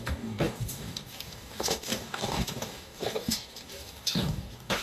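Stainless steel pots, pans and lids clinking and knocking against each other and the cardboard box as they are handled, in several irregular knocks.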